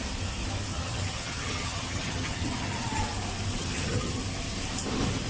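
Pork chops and sliced onions frying in oil in a pan, with a steady sizzle and a few light clicks of metal tongs as the pieces are moved.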